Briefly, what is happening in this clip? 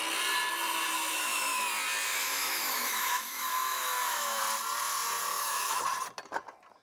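A few faint knocks.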